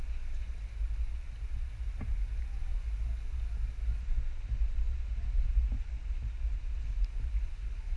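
Steady low rumble and faint hiss of an indoor swimming-pool hall, with a few faint knocks.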